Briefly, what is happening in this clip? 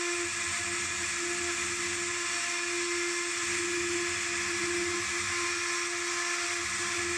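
Six-spindle CNC router carving machine running: its 2.2 kW air-cooled spindles hold a steady pitched whine over a constant hiss of the bits carving relief patterns into board.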